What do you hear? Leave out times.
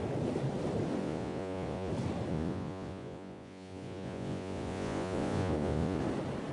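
Ocean surf.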